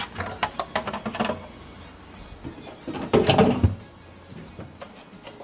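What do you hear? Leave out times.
Plastic chocolate moulds and a tray clattering as they are taken out of a refrigerator: a run of light clicks and rattles.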